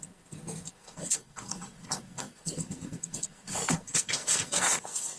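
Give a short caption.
Small T7 precision screwdriver turning the tiny screws in the case of a Garmin Fenix 5X watch: scattered clicks and scrapes of the metal bit against the screw heads, with the watch being handled.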